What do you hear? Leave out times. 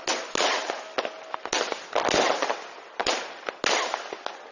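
New Year's Eve firecrackers and fireworks going off in a dense, unbroken barrage.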